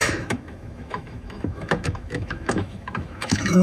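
Small, irregular metal clicks and ticks of a mounting bolt being fiddled by hand against a threaded bracket, which won't line up to catch its thread.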